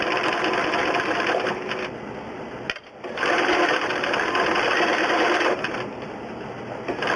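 Domestic sewing machine stitching fast in straight stitch with a darning foot, the feed dogs still up. It drops off twice for about a second, with a single sharp click during the first lull.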